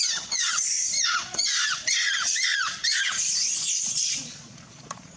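Macaque screaming: a rapid series of loud, high-pitched shrieks that fall in pitch, several a second, stopping about four seconds in.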